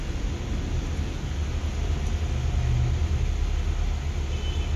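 Steady low rumble with an even hiss behind it.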